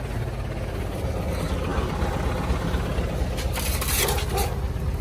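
Delivery truck's engine running with a steady low rumble. A brief scraping rustle comes about four seconds in.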